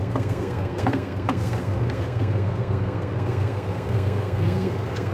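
Wooden spatula stirring and scraping potato halwa in a nonstick kadhai as it cooks down to thicken, with a few light taps on the pan near the start, over a steady low hum.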